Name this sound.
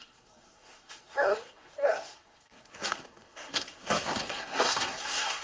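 dog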